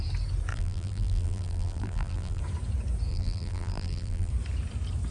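Steady low rumble at the water's edge, with faint light splashes of small fish being dropped back into shallow water. A bird chirps twice in quick pairs, once near the start and again about three and a half seconds in.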